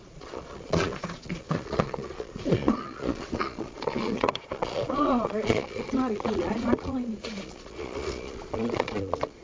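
Indistinct voices talking low, most clearly in the second half, over scattered knocks and scuffs of footsteps on snowy wooden steps.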